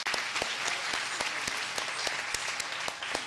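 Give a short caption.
Audience applauding.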